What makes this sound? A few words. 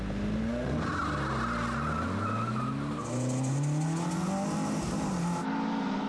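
car engine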